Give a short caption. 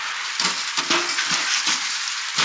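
Small wood-burning tent stove with a steady sizzling hiss throughout.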